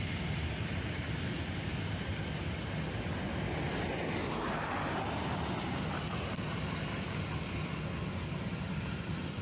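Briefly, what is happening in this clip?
A car passing close by.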